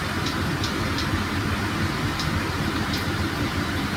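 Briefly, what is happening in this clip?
Steady low room hum.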